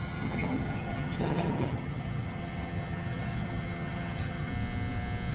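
Steady engine and machinery drone aboard a docked car ferry, with a constant whine over a low rumble, and a brief louder noise about one and a half seconds in.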